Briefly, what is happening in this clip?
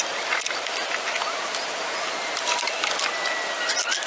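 Scattered clicks, taps and light rattles of a plexiglass sheet and thin wooden strips being handled on a workbench.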